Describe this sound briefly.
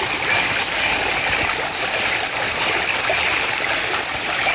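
Shallow creek running over rocks: a steady rush of water.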